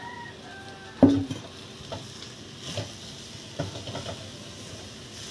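Diced carrots tipped from a stainless steel bowl into a pot of frying ground pork, the bowl clanking against the pot at the start and loudest about a second in. Then a wooden spoon stirs and scrapes the mix as it sizzles.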